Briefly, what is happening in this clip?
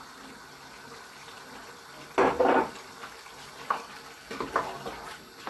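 A spoon stirring and turning a thick, wet meat stew in a cooking pot to mix in the seasoning: irregular squelches, scrapes and light knocks of the spoon against the pot.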